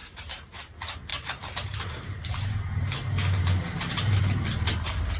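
Plastic 3x3 Rubik's Cube being twisted quickly by hand to scramble it: a fast, irregular run of faint clicks as its layers turn.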